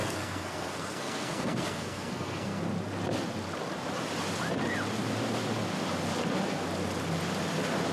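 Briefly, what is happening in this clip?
Boats running through rough inlet waves: a steady wash of wind and water over a low engine hum.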